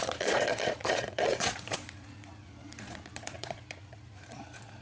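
Several short rustling handling noises in the first two seconds, then a few faint clicks over a low steady electrical hum.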